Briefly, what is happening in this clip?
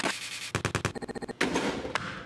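Ceramics studio sounds edited into a beatbox-style rhythm: rapid rattling runs of clicks and taps in several short segments that switch abruptly, some carrying a buzzy pitched tone.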